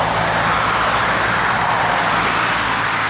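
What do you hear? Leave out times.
Vehicles passing by.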